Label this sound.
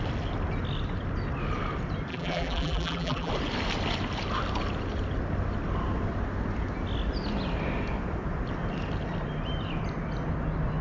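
swimming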